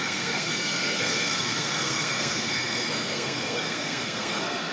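Steady rushing noise of ventilation fans and air handling in a large steel hangar deck, with visitors' voices murmuring underneath.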